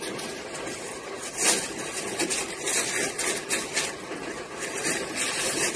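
A plastic grocery bag crinkling and rustling in the hands as a pull string is wrapped and tied around it, with a sharper crinkle about one and a half seconds in.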